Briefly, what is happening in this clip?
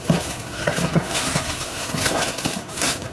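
Plastic-wrapped parts of a toy ride-on ATV being handled and lifted out of a cardboard box: irregular knocks and thumps of hard plastic against the box, with rustling of the plastic wrapping.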